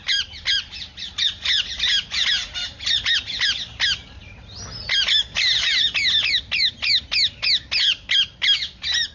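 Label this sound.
parakeet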